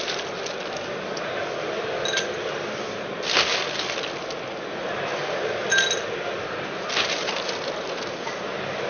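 Ice cubes clinking and rattling as they are scooped into a glass mixing glass: a few separate clinks, one with a short glassy ring about two-thirds of the way through, over the steady hum of a large hall.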